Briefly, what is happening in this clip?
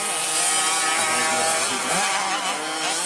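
Small motocross bike engine revving, its pitch rising and falling as the throttle is worked on the dirt track.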